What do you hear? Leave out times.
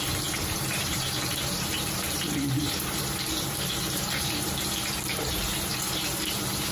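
Tanigue (Spanish mackerel) steaks sizzling steadily in butter and oil in a frying pan.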